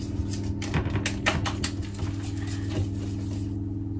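Wire balloon whisk beating wet egg, milk and flour batter in a bowl: quick, irregular clicks and taps of the wires against the bowl, bunched about a second in.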